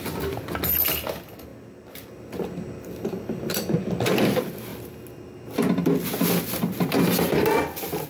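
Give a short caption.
An air fryer's plastic basket being handled and bubble-wrap packing pulled out of it.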